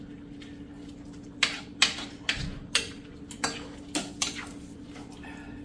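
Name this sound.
utensil on pan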